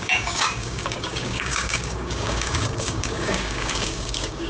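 Hands squeezing and mixing a thick rice-and-onion pakoda dough in a stainless steel bowl: a soft rustling squish with a handful of light ticks against the steel.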